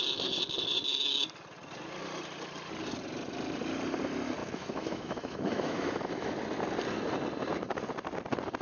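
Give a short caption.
Motorcycle riding at speed, its engine under a steady rush of wind on the microphone.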